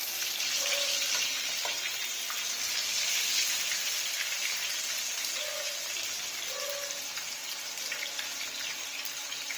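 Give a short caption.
Besan-battered fish pieces frying in hot oil.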